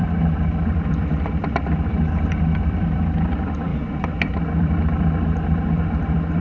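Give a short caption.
A fishing boat's engine running steadily with an even low hum, with a few faint clicks and knocks on deck over it.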